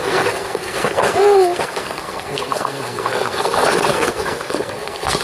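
Small mountain creek running, with splashing in the water while a hooked trout is being played. A short voice call comes about one and a half seconds in, and knocks of the camera being handled come near the end.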